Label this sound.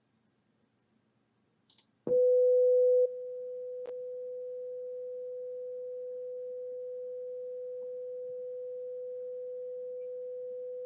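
sine tone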